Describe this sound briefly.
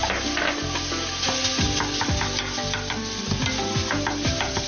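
Chopped kimchi sizzling in a hot frying pan, stirred and scraped around with a wooden spatula in quick, irregular strokes.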